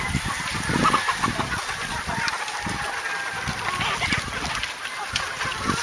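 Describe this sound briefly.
A large flock of chickens clucking and calling all at once, a busy, unbroken din with scattered low thumps, as the birds crowd to a feed trough at feeding time.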